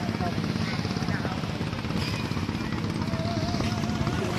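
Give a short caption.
A steady, low engine drone, with people talking in the background.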